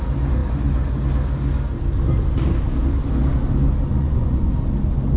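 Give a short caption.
A Dutch barge's engine running steadily, a low even hum while the boat cruises along the canal.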